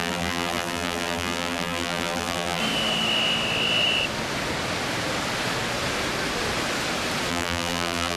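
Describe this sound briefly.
Steady rushing noise of surf and wind, with the distant Packard Merlin V-12 of a P-51D Mustang droning faintly underneath, its pitch shifting as the plane manoeuvres.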